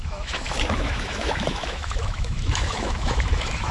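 Lake water sloshing and splashing against the side of a canoe and around a pike held in the water alongside, with wind rumbling on the microphone.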